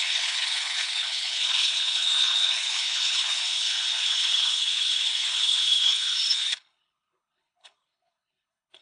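Cordless drill running steadily at speed with a high whine as it bores a test hole through the fiberglass hull at the lead keel, then stopping abruptly about seven seconds in. A couple of faint clicks follow.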